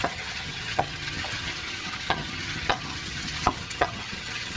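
Chopped onion and bell peppers sizzling in a frying pan as they are sautéed, stirred with a wooden spoon that knocks sharply against the pan about six times.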